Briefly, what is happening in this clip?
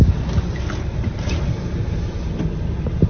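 Hands pulling and tearing at a matted mass of tree roots and muck in a manhole: scattered rustles and knocks over a steady low rumble.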